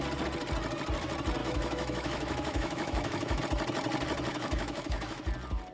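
Sew Cool threadless toy sewing machine running, its needle punching rapidly and evenly through the fabric; it stops near the end.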